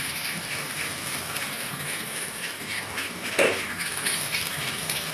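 Steady hiss of a gas stove burner under a pot of curry simmering. About three and a half seconds in comes a single clunk as a glass pot lid is set down on a stone counter.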